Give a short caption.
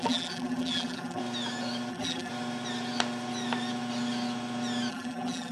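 Masticating juicer running with a steady low hum.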